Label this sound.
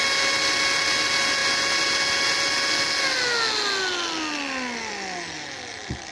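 angle grinder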